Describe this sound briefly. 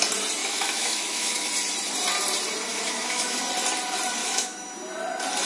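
Small line-following robot's drive motors running with a steady whir.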